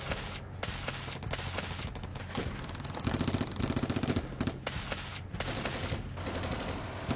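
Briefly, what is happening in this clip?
Gunfire in a firefight: repeated bursts of rapid automatic fire mixed with single shots.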